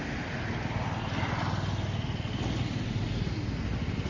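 Street traffic noise, with a low rumble and a vehicle passing close about a second in.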